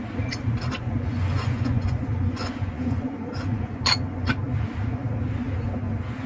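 Knife and lemon pieces clicking and tapping against a cutting board and a small ceramic dish as lemon slices are cut into pieces and placed in the dish: scattered sharp clicks, the loudest about three and a half seconds in, over a steady low hum.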